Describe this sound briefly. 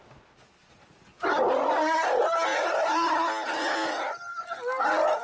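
African elephants trumpeting and screaming loudly during a shoving scuffle in the herd.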